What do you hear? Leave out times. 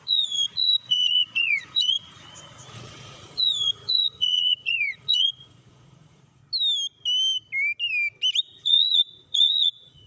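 Oriental magpie-robin singing.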